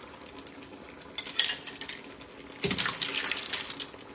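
A ladle scooping mussels, clams and tomato sauce from a steel pan into a serving bowl: shells clattering and sauce sloshing and pouring, with a sharp knock about three seconds in.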